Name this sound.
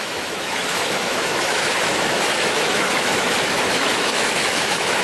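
water splashing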